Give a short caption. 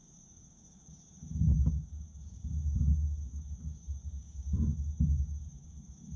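Steady high-pitched chorus of insects with a faint regular pulse.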